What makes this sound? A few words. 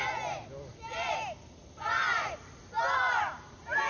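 children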